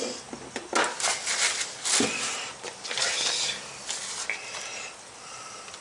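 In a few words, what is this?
caliper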